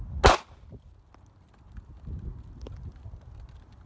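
A single semi-automatic pistol shot about half a second in: one sharp, loud crack with a brief echo.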